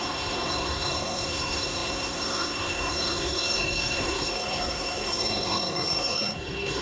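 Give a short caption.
Table saw running and ripping 3/4-inch plywood panels.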